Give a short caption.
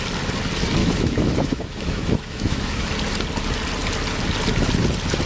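Engine of a small creel-laden lobster boat running steadily as it motors slowly past, with wind buffeting the microphone.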